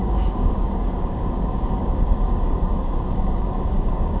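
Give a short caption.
Steady low rumble of a car's engine and tyres heard from inside the cabin while driving in town traffic.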